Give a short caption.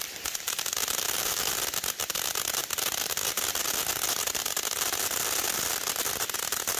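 Phantom Fireworks Iron Eagle ground fountain firework spraying sparks with a steady, loud hiss.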